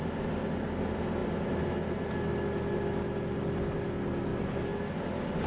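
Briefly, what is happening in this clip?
Isuzu 2PG-LV290N3 city bus running on the road, its turbo-diesel four-cylinder engine giving a steady hum over a low rumble. The engine note shifts pitch a few times as the bus changes speed.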